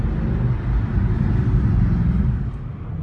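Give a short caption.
Inside the cabin of a Mercedes C63 AMG V8 driving at highway speed.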